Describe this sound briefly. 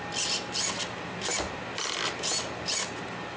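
Associated T3 electric RC truck worked from its transmitter in short bursts.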